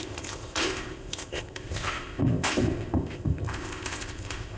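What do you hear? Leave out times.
Close-up mouth sounds of chocolate being bitten and chewed, a dense run of small crunches and clicks.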